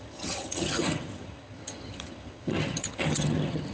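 Hand-sewing cloth with needle and thread: soft rustling of the fabric as the thread is drawn through, twice, with a few light metallic clicks from the bangle on the sewing wrist.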